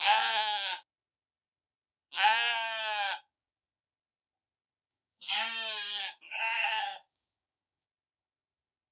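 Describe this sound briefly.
Sheep bleating.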